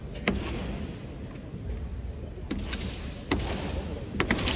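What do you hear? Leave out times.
Kendo bout.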